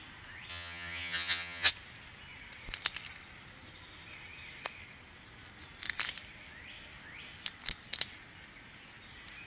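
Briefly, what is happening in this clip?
Steady outdoor hiss with faint bird chirps and a scattering of short, sharp ticks.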